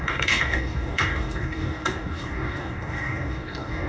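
A few sharp plastic clicks and knocks, loudest about half a second in and again a little after a second, as a plastic battery terminal cover is slid and pressed onto the terminal by hand. A steady low hum runs underneath.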